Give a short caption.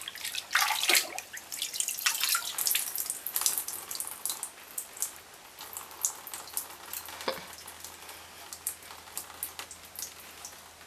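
Water splashing in a plastic bucket as a wet baby rabbit is washed and lifted out.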